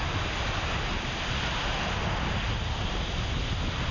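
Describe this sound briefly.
Gitgit waterfall's very strong flow crashing down: a loud, steady roar of falling water, with wind rumbling on the microphone.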